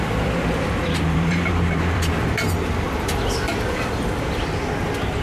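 Steady low hum of street traffic with a few sharp clinks of cutlery on a plate, the loudest about two and a half and three and a half seconds in.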